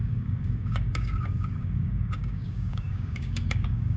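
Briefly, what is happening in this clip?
Meter test leads clicking against the terminals of an air-conditioner condenser's start and run capacitors during a capacitance check, over a steady low hum.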